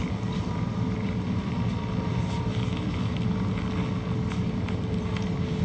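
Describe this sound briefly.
Cats purring steadily in a low hum.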